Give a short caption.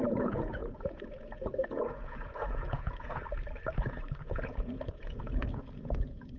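Underwater sound picked up by a submerged action camera: muffled gurgling and bubbling water with many small clicks as the swimmer moves.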